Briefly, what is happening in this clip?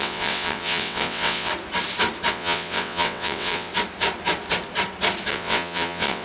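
Steam locomotive approaching, its exhaust chuffing in a quick, even beat over a hiss of steam, growing steadily louder as it comes closer.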